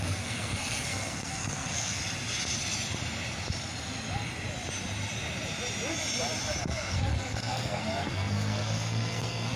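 Helicopter turbine engine running steadily with a faint high whine after a crash landing, with people shouting in the distance.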